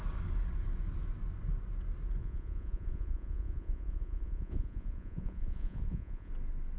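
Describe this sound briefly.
Car driving along heard from inside the cabin: a steady low engine and road rumble.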